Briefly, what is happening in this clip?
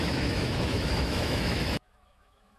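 Freight train of tank wagons rolling past close by.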